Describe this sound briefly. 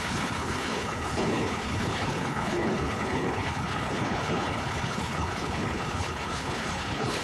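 Container wagons of a freight train rolling past: a steady rumble of steel wheels on rail, with a few clacks as wheelsets cross rail joints.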